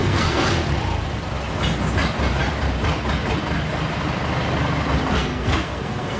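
Long-tail boat engine running steadily, a low-pitched drone with occasional short knocks.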